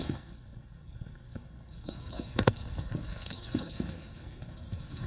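A kitten playing with a cat wand toy on carpet: scattered soft taps and knocks, with faint high jingling from about two seconds in.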